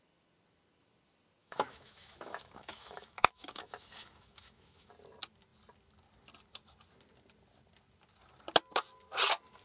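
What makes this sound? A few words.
object handling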